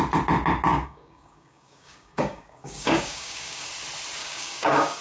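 Water poured into a cooking pot in a quick run of gurgles. A steady hiss sets in about three seconds in, and there is one sharp knock near the end.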